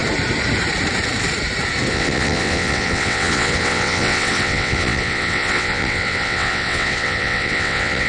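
Zipline trolley's pulleys running along the steel cable: a steady rolling whir with a sustained high whine, and a lower tone that slowly falls in pitch near the end.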